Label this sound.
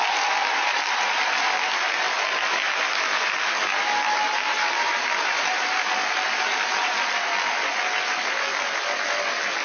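audience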